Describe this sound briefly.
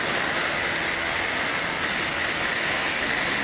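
Angle grinder with a cut-off disc slicing through the sheet-metal hood of a Nissan 200SX.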